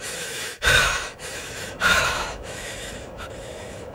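A person sighing and breathing out heavily, faint, with two stronger breaths about one and two seconds in.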